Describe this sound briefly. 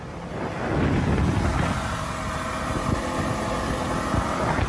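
Motorboat running at speed: the engine's steady drone under rushing water and wind buffeting the microphone.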